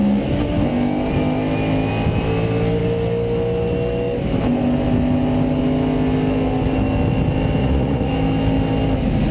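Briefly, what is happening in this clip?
De Tomaso Pantera's V8 racing engine heard from inside the cockpit under hard acceleration.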